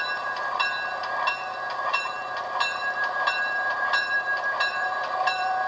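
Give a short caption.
Train running on rails.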